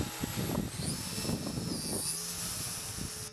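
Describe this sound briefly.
Electric motor and propeller of a Valenta Ray X RC glider spinning up at launch.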